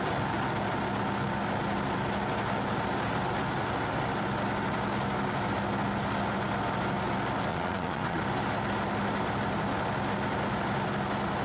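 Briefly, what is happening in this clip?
Sakai ER501F road milling machine's diesel engine running steadily at an even pitch, heard from right on its engine deck beside the exhaust stack.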